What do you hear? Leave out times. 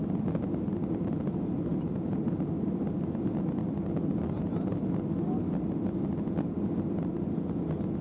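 Cabin noise of a Boeing 737-800 in its climb after takeoff: the steady, low drone of its CFM56 engines and the airflow, heard from inside the cabin.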